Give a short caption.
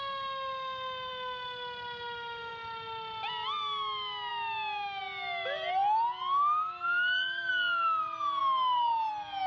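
Fire engine sirens sounding as several trucks pass, overlapping.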